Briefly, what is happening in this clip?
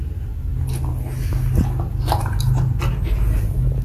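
Mother dog panting steadily close by, with a few faint clicks.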